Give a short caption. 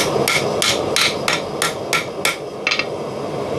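Blacksmith's hammer striking the red-hot eye of a forged bottle opener on the anvil horn.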